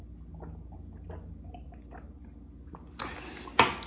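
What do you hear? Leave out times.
A man sipping and swallowing from a glass of almond milk, with faint small mouth and glass sounds.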